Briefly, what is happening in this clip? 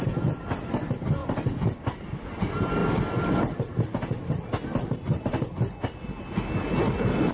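Coaches of the Mumbai–Bijapur Fast Passenger train rolling past close by, their steel wheels clattering rapidly over the rail joints.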